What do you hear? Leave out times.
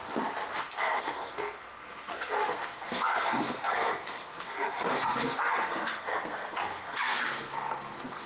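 A Rhodesian Ridgeback and a Dogo Argentino puppy playing, making repeated short, irregular dog vocal sounds.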